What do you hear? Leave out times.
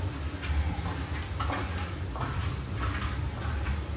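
Footsteps.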